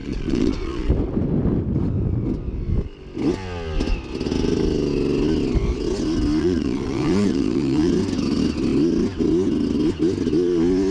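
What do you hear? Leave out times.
Enduro dirt bike engine being ridden over rough ground, its pitch rising and falling continuously with the throttle.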